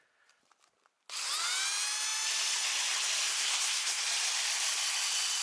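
Home-made electric sander starting up about a second in, its whine rising as the motor spins up, then running steadily as it sands the epoxy-coated fibreglass hull; it stops abruptly near the end.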